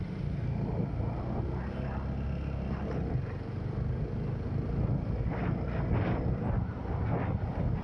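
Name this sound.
motorcycle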